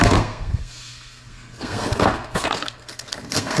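Handling noise as goods are sorted: a rustling, clattering burst as a small plastic heater is set into a plastic tote, then a sharp knock and a few clicks and crinkles as cellophane-wrapped gift boxes are picked up.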